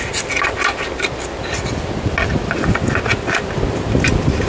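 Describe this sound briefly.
Small clicks and taps of hard plastic parts being handled and pressed together: the fuel heater being fitted onto a new diesel fuel filter housing by hand.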